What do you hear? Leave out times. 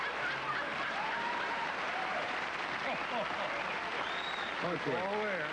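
Studio audience laughing and applauding in a steady wash of sound.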